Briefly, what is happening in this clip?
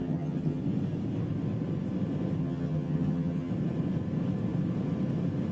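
Boeing 747 cabin noise in flight, heard from a window seat over the wing: a steady, deep rush of engine and airflow with faint steady engine tones above it.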